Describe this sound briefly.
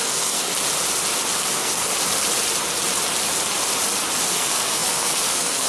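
Heavy rain falling in a steady, dense downpour.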